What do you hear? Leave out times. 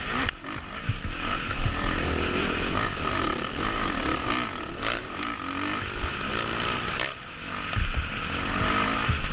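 Motocross dirt bike's engine revving hard, its pitch rising and falling constantly as the rider accelerates and shuts off through the track's corners and straights, with frequent knocks and wind noise on the helmet-mounted camera.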